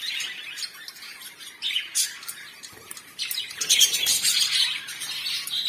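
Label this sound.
budgerigar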